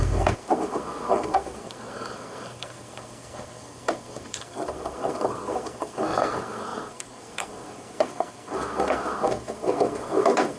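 Small screwdriver turning the screws of a plastic screw-terminal block on a circuit board, clamping wires: faint scattered clicks and scraping. A low hum cuts off about half a second in.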